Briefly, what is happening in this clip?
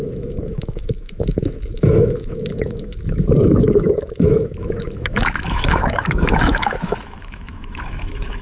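Water gurgling and rushing over an underwater action camera, coming in irregular surges, as a spearfisher swims and rises through the water.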